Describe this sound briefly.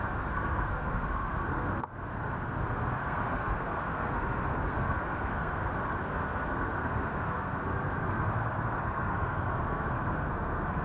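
Steady noise of riding through heavy rain: a continuous rush of wind, rain and wet-road traffic around the moving vehicle.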